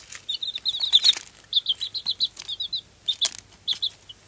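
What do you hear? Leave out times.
Eight-day-old Jawa Aseel chicks peeping, in repeated trains of rapid, high chirps.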